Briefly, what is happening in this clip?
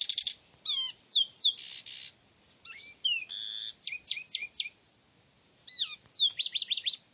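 Zapata wren singing.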